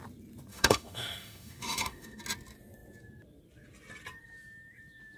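A sharp knock about half a second in, then a few lighter clinks and scrapes, with a faint thin high tone held twice in the background.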